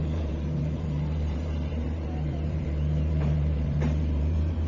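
Steady low rumbling drone of the train's diesel generator car, heard from a moving coach. Two sharp clicks come about three and four seconds in.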